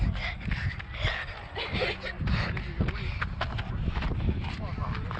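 Rumble of wind on the microphone and handling noise from a moving handheld camera, with irregular knocks and faint voices in the background.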